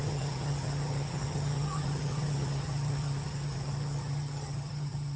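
Insects trilling steadily, with a low steady hum underneath; both fade out near the end.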